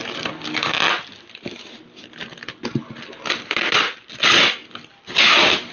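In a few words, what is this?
bubble wrap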